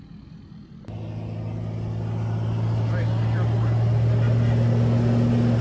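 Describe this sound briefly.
Lifted Ford Super Duty's Power Stroke diesel running under way.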